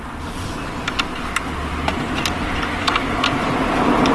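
Scattered small clicks and taps of plastic wiring connectors being handled and plugged back into a steering wheel hub, over the low rumble of passing road traffic that grows louder from about half a second in.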